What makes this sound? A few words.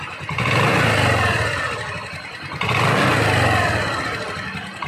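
motorcycle engine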